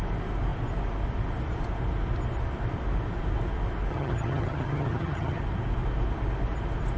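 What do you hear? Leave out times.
Steady driving noise inside a Maruti Suzuki Baleno's cabin: a constant low rumble of engine and road, with an even hiss above it.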